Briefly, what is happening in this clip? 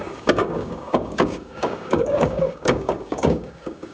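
A wooden cabinet carrying a cyclone dust separator and its bin being shifted back into place: a run of irregular knocks, bumps and scrapes of wood and plastic.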